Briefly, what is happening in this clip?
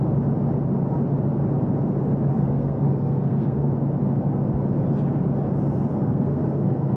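Airliner cabin noise: a constant rushing of engine and airflow noise with a steady low hum underneath.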